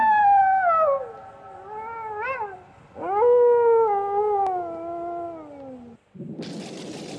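Canine howling: two long howls falling in pitch, with a shorter wavering call between them. Near the end a sudden crash of thunder starts and runs on as a steady rush.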